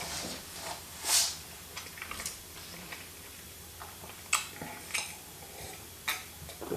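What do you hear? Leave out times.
A man sipping beer from a stemmed glass at the table, with a scatter of short, light clinks and taps of glass and tableware.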